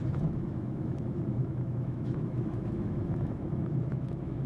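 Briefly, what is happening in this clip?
Mitsubishi Fuso PA-MK25FJ bus's diesel engine running as the bus drives, with road rumble.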